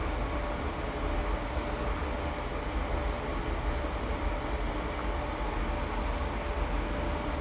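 Steady background hum and hiss of room noise, with a faint steady tone and a few faint ticks.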